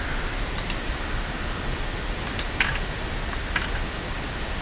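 About five short, sharp computer mouse clicks, spaced irregularly, over a steady faint hiss and low hum.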